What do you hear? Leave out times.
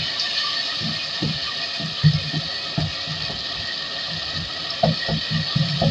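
Onion-tomato masala sizzling in hot oil in a pan while a wooden spatula stirs it, with irregular knocks and scrapes of the spatula against the pan. The masala is being fried down until the oil separates.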